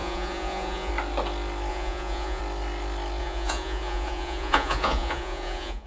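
Breville Oracle BES980 espresso machine's pump running a blank shot, water pouring from the group head to rinse the shower screen and portafilter, with a steady hum and a few light clinks. The pump cuts off suddenly at the very end.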